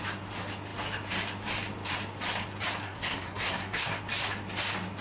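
Hand trigger spray bottle of soapy water spritzing in quick, repeated squirts, about three a second.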